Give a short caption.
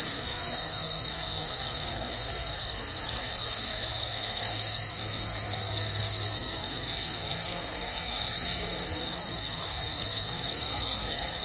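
Steady chorus of crickets and other insects, an unbroken high-pitched trill.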